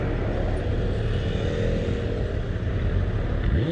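Motorcycle engine running at low speed in slow traffic, a steady loud rumble. Near the end comes a short sound that rises and then falls in pitch.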